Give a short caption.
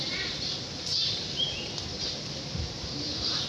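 Cats crunching dry kibble: a run of small crisp crunches and ticks, with a couple of louder crunches along the way.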